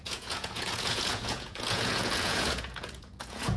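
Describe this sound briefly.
Brown paper parcel wrapping being torn open and handled.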